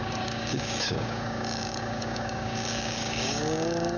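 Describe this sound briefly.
Spinning reel being wound in against a hooked hairtail, over the steady hum of the boat's engine.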